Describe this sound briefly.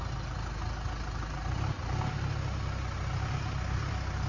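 Tractor engine running under load as its front loader lifts and dumps compost; the low engine note swells and eases several times.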